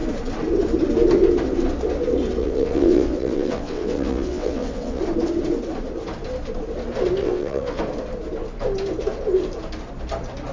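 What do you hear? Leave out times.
Domestic pigeons cooing steadily, one coo running into the next.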